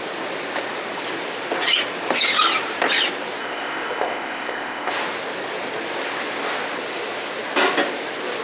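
Knife and dish handling at a fish-cutting counter: a few short scraping and clattering sounds over a steady background hiss, a cluster of them about one and a half to three seconds in and one more about seven and a half seconds in.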